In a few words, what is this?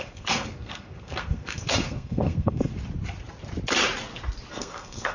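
gunshot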